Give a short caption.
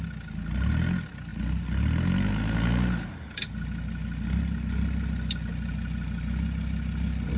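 Land Rover Discovery Td5's five-cylinder turbodiesel engine revving in repeated bursts under load as the truck crawls over rocks, with a few sharp knocks from stones and the chassis.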